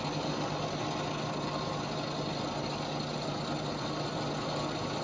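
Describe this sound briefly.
Engine-driven circular sawmill running steadily.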